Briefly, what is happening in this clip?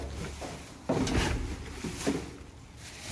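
Plastic garbage bags being shoved and lifted in a dumpster: crinkling plastic with a few dull knocks.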